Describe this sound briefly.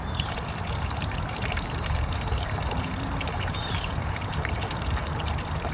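Water trickling steadily from a gravity-fed rain-barrel overflow into a muddy rock-lined basin.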